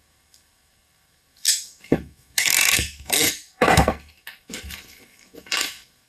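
Handling noise of a hand crimping tool and wires on a workbench: a string of irregular clacks, knocks and rustles starting about one and a half seconds in, the loudest around two and a half seconds in.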